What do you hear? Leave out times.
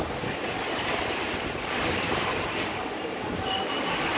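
Steady rushing background noise with no speech and no distinct knocks or clicks, like ventilation or the general din of a large indoor space.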